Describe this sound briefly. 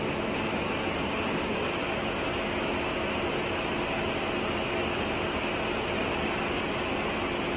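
A 1961 Philips DP70 70 mm film projector running in its booth: a steady whirring mechanical hum with a few constant tones, unchanging throughout.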